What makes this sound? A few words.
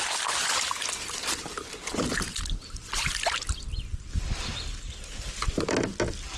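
fish splashing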